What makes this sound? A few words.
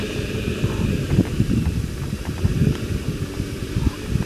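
wind, car engine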